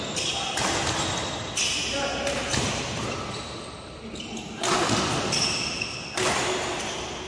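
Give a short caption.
Badminton doubles rally echoing in a sports hall.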